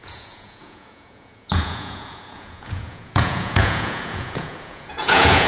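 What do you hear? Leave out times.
A basketball bouncing hard on a wooden court floor in a large echoing hall, in irregular runs of dribbles with each bounce ringing out, and a few short high squeaks of shoes on the floor.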